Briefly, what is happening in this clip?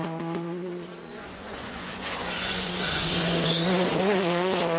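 Rally cars at speed on a special stage.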